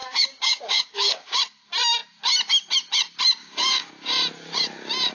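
Rail calls from a looped lure recording for the sintar (ruak-ruak): a fast run of short, harsh calls, about three or four a second, giving way to a few longer calls near the end.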